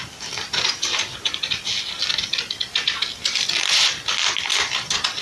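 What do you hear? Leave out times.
Scissors cutting through a sheet of lined paper along a curved pattern line: a faint, irregular run of short snips with some paper rustling.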